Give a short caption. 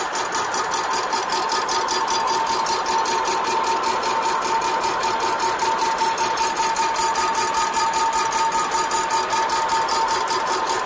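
BHAMBAR 3-in-1 universal milling machine running steadily, its drive giving a steady whine over a fast, even mechanical pulsing.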